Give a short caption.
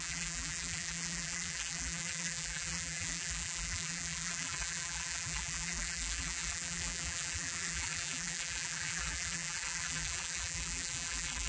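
Amada ENSIS 3015AJ fiber laser cutting sheet steel: a loud, steady hiss with a low rumble beneath and a few faint steady tones, unchanging as the cutting head works.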